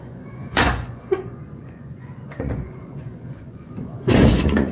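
A sharp knock about a second in and a couple of fainter taps, then a short, louder clatter near the end.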